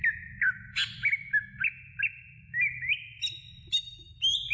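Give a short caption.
Cucak ijo (green leafbird) singing non-stop: one phrase after another of quick, descending whistled chirps, with only brief pauses.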